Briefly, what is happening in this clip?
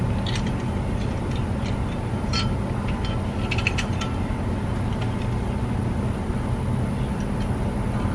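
Light metallic clinks and taps of a disc-brake caliper and its hardware being handled and fitted on a car's wheel hub, coming in scattered clusters, over a steady low background hum.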